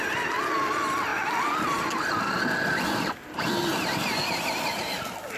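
Brushless motor and drivetrain of a Traxxas TRX-4 RC crawler, a sensorless 4600 kV Sidewinder 3 setup, whining as the truck climbs, the pitch wandering up and down with the throttle. It cuts out briefly about three and a half seconds in, then picks up again.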